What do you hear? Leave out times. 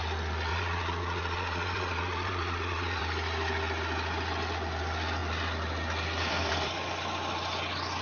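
Heavy diesel engine of earthmoving machinery running steadily with a deep hum.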